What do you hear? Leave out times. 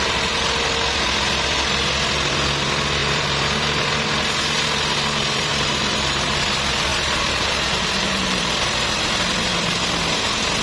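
Band sawmill running steadily, its blade cutting lengthwise through a large trembesi (rain tree) log.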